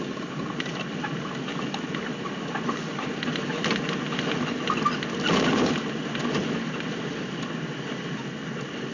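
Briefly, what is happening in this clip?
Open Land Rover game-drive vehicle driving over rough bush track.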